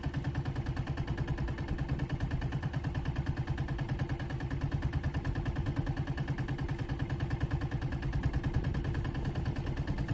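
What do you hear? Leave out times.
Small outrigger fishing boat's engine running steadily with a fast, even firing beat.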